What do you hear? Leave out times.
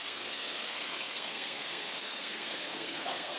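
Underground waterfall inside a cave, its falling water making a steady, unbroken rush.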